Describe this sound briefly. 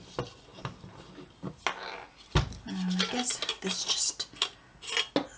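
Small metal clicks from a screwdriver turning the last screw out of a sheet-metal hard-drive caddy.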